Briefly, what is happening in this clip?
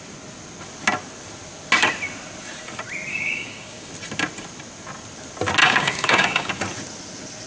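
Bamboo poles knocking and clattering in bursts of rapid sharp clicks as they are handled and fitted into a hut frame, over a steady high insect drone with a few short bird chirps.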